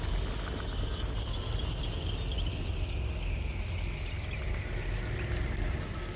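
Steady trickling, water-like noise with scattered small clicks, and a faint high band that slowly falls in pitch.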